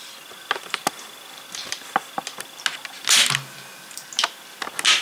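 Camera handling noise: a string of small clicks and knocks, with two louder brief rustles about three and four and a half seconds in.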